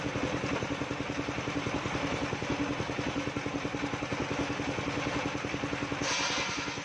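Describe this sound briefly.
Engine of a portable circular-saw sawmill running steadily and driving the saw blade as planks are fed across the table.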